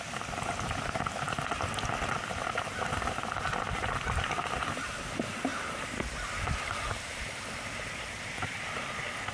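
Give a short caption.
Baking soda water trickling through a plastic funnel into the cells of a drained lead-acid battery, fizzing and crackling steadily as it neutralizes the leftover sulfuric acid.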